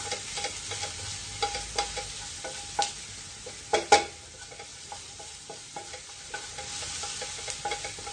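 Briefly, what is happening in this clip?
Chopped garlic sizzling in oil in a nonstick frying pan, stirred with a wooden spatula that scrapes and taps against the pan throughout.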